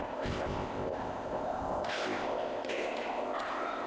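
Rink noise on an indoor plastic-tile hockey floor: a steady rolling clatter of skates over the tiles, broken by several sharp knocks of hockey sticks and puck on the floor and boards, about half a second in, around two seconds, and near three and three and a half seconds.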